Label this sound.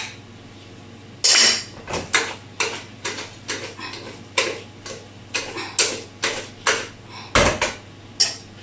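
cooking pot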